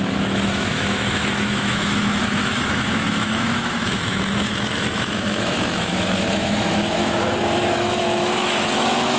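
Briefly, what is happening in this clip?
Several pure stock dirt track race cars running together on the track. The engines make a loud, continuous sound that rises and falls in pitch as the cars speed up and slow down.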